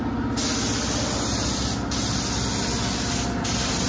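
Gravity-feed spray gun spraying clear coat onto a panel: a loud, even hiss of atomising air that starts about half a second in and breaks off briefly twice as the trigger is let go between passes. A steady low machine hum runs underneath.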